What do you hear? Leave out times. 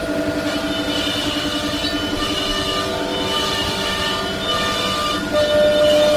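Biesse Rover S CNC router's HSD spindle cutting a sheet panel: a steady whine of several tones over an even rush of noise, the tones shifting in pitch a few times as the cut goes on.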